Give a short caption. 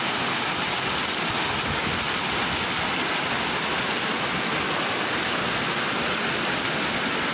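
A shallow, stony stream flowing: a steady, even rush of water over stones and sand.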